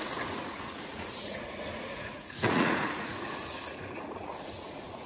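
Brooms and long-handled grain rakes swishing and scraping through rice grain spread on a concrete floor, in repeated strokes about once a second, the loudest about two and a half seconds in.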